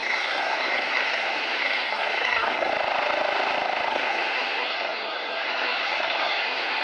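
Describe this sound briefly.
2006 Eurocopter EC135 T2+ helicopter's twin turbines and rotor running with a steady whine as it lifts off a helipad and climbs away.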